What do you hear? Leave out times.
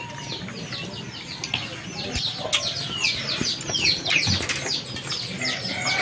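Chickens clucking.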